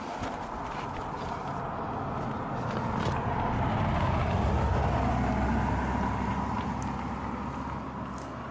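A road vehicle passing by, its engine rumble and tyre noise swelling to a peak about halfway through and then fading away, with a few faint light taps.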